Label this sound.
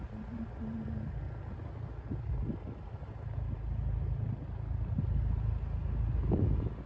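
wind noise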